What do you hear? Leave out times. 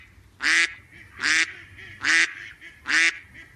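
Duck quacking.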